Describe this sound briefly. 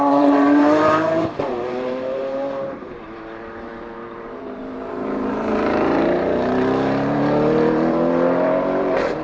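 High-performance car engines accelerating hard as cars pass, each pitch climb ending in a sudden drop at an upshift, about seven climbs in all.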